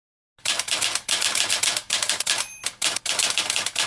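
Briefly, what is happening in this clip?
Manual typewriter keystrokes clacking in quick runs with short pauses, as a title is typed out.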